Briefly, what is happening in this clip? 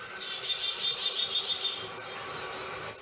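Birdsong from many birds at once: dense, overlapping chirps and calls.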